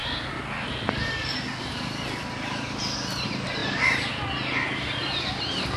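Small birds chirping and calling over outdoor ambience, many short rising and falling chirps, with a steady low hum underneath and one sharp click about half a second in.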